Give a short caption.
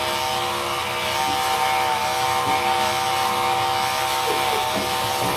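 Electric dog-grooming clippers running with a steady buzz while trimming a Bichon Frise's coat.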